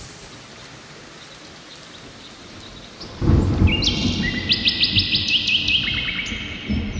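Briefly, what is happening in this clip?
Birds chirping and trilling over a steady rain-like hiss with low rumbles.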